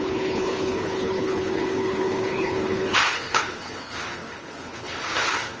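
A steady hum that stops about two and a half seconds in, followed by rustling of a paper seed packet being handled: a rustle, a sharp click, and a longer rustle near the end.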